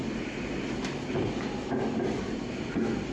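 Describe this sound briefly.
Stiff, rigidized ceramic fiber blanket sheets being pushed and fitted inside a sheet-steel forge box: irregular knocks and scuffs of handling against the metal.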